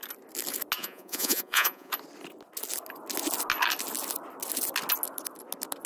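Galvanized steel conduit nipples being deburred by hand: a reamer and water pump pliers scrape the cut pipe ends. Many short metal clinks and scrapes as the pipe pieces and tools knock together.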